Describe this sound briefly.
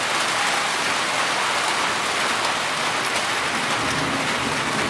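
Heavy rain pouring steadily onto a corrugated roof, a dense even hiss of drops.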